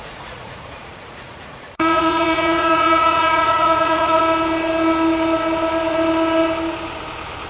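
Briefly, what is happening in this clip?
Container freight train wagons rolling past.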